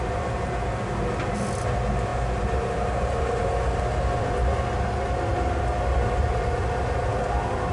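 Hokutosei sleeper train car heard from inside a private compartment: a steady low rumble with a steady hum over it. There is a short knock near the end.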